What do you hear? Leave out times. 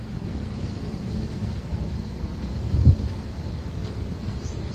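Steady low rumbling background noise.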